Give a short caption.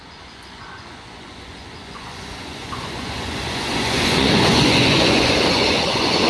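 JR Freight container train passing at speed.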